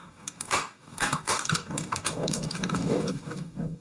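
Fingernails picking and scratching at the sticky seal on a cardboard camera box: a run of irregular sharp clicks and taps, with a softer stretch of rubbing in the middle.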